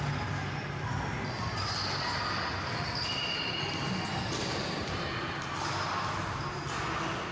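Basketballs dribbled and bouncing on a gym floor, many quick knocks overlapping, with a few brief high squeaks.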